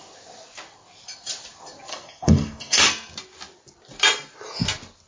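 Several sharp knocks and clatters of hard objects being handled, the loudest about three seconds in.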